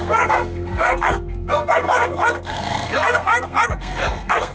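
Chained dogs barking over and over at approaching strangers, about two to three barks a second, fearful and aggressive.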